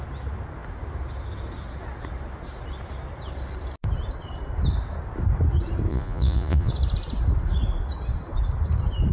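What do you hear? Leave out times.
Songbirds singing in spring woodland: short high trilled phrases repeating again and again, over the irregular low thuds of footsteps on a dirt path.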